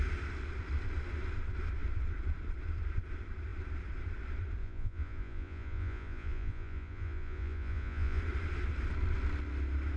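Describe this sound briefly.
Dual-sport motorcycle running along a dirt track, heard from a camera mounted on the bike, with heavy wind buffeting on the microphone.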